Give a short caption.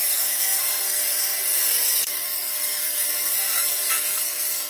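A band saw runs as it cuts a curve through a softwood block.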